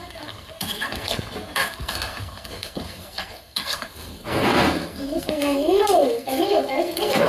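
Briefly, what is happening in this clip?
Metal cookware clattering and knocking: a lid coming off a boiling pot, and a wire skimmer scooping boiled greens out of the pot into a metal basin. Sharp knocks are scattered throughout.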